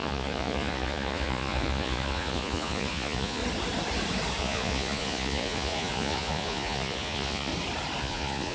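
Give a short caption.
Steady, loud rushing roar of a waterfall.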